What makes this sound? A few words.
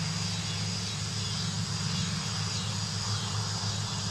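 insects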